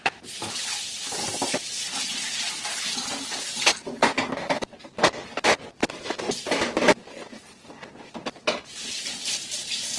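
Kitchen tap running into a sink while a fridge bin is rinsed under it, with a quick run of knocks and clatters in the middle as the bin is handled against the sink.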